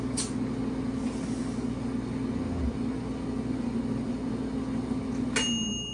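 A small electric motor hums steadily, then winds down and stops about five seconds in. A sharp noise and a thin high ringing tone follow.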